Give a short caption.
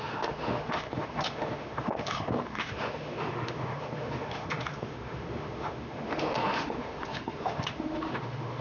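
A man eating rice and chickpea-potato curry by hand and biting a ripe mango, chewing and smacking his lips close to a clip-on microphone. Irregular wet mouth clicks and smacks.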